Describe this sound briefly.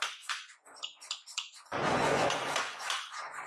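Hammer blows on a red-hot steel axe head on an anvil: a fast, uneven series of sharp metallic strikes, some with a short ring, as the head is shaped.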